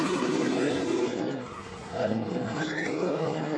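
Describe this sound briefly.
Car engine revving hard, its pitch rising and falling, as the car does a burnout with its rear tyres spinning and smoking.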